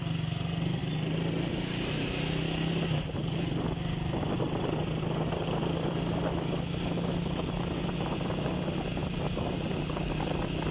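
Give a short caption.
Engine of a moving road vehicle running steadily at cruising speed, with road and wind noise.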